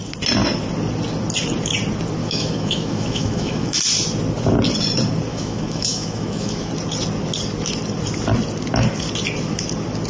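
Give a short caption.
A metal spoon scraping and clicking against a grilled crab shell as the meat is scooped out, with soft eating sounds. The sound comes as scattered short clicks and scrapes.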